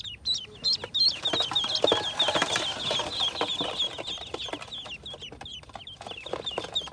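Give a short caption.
Ducklings peeping.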